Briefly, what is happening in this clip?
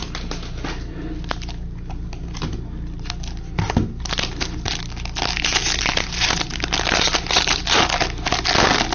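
Cellophane wrapper of a trading-card cello pack crinkling and tearing as it is opened by gloved hands. It comes in bursts.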